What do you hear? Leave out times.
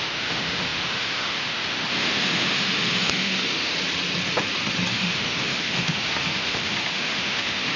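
Model trains running on the layout's track.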